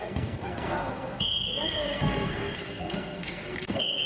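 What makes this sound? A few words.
whistle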